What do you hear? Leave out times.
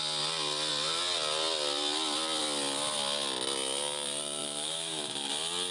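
Engine of a motor gerandong, a stripped-down motorcycle built for hauling wood, revving up and down over and over as it labours up a steep, slippery dirt slope.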